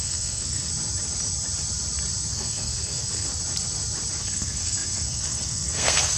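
Steady high-pitched drone of insects with a thin constant tone on top of it, over a low rumble, and a brief rustle about five and a half seconds in.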